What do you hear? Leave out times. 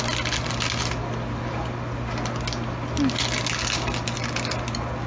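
Small plastic fruit-snack packet crinkling in a few short spurts as snacks are picked out of it, over a steady low hum.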